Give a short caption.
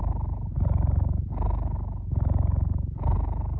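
Domestic tabby cat purring loudly and close up, a continuous low rumble that pulses in a steady rhythm as it breathes in and out.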